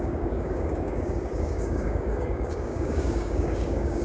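Steady low rumble of distant motorway traffic, with no single vehicle standing out.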